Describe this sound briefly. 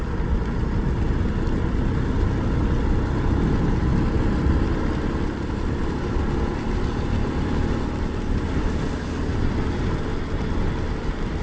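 Motorcycle riding along a rain-wet road: a steady mix of engine and wind noise, with no change in pace.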